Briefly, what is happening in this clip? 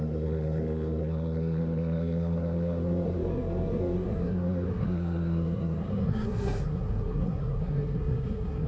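2009 Honda CBR1000RR inline-four engine and exhaust running hard under way, its pitch slowly rising and falling.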